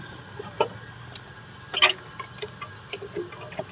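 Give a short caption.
Irregular light clicks and knocks of hand tools and metal engine parts being handled.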